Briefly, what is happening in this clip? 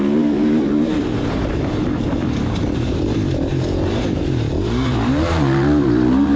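Dirt bike engine revving up and down through the gears as it is ridden hard.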